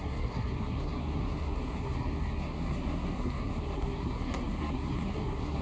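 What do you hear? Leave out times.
Caterpillar D250E Series II articulated dump truck's diesel engine running steadily while the hydraulic hoist raises the dump body.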